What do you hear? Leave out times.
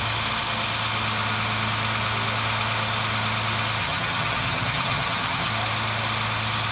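2009 International 7400's 9.3-litre six-cylinder diesel engine idling steadily, keeping the hydraulics running while the Altec aerial boom is operated. The engine gives an even, unchanging hum.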